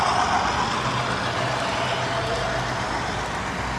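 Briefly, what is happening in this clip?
Model trains running on the layout's track.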